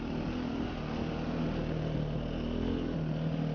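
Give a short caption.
Dirt bike engine running under load on a rough gravel track, its pitch climbing and falling several times as the rider opens and closes the throttle.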